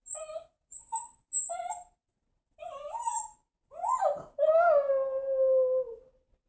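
Dog left home alone crying in distress: a run of short whining yelps about every half second, then a longer wavering whine, then one long howl from about three and a half seconds in, the loudest sound, slowly falling in pitch as it fades.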